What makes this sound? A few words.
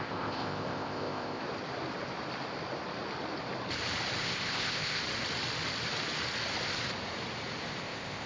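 stream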